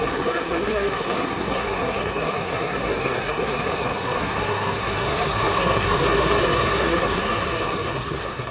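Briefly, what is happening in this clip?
Handheld hair dryer blowing steadily, a loud even rush of air with a faint motor whine through it.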